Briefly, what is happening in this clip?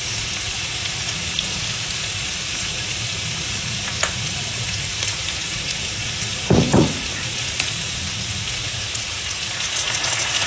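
Sliced bacon and onion frying in olive oil in an enamelled pan: a steady sizzle.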